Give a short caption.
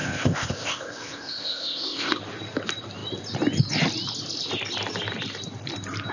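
Small birds chirping in repeated short series over a quiet village yard.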